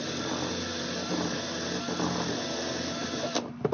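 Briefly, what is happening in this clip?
Cordless drill spinning a brass wire wheel against the steel ball and shank of a trailer hitch, scrubbing off rust with a steady motor whine and a scratchy brushing hiss.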